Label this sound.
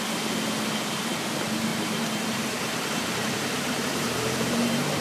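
street traffic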